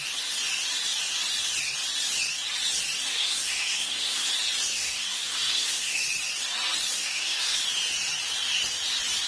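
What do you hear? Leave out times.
Handheld electric disc sander running against a wooden plank. Its motor whine dips and rises in pitch as it is pushed and pressed across the wood. It is sanding back a patch of dried homemade wood filler made from wood glue and sanding dust.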